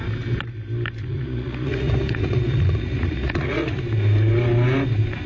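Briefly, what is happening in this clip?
Rally-prepared Suzuki Samurai's engine heard from inside the cabin at full stage pace, revving up and dropping back again and again through gear changes.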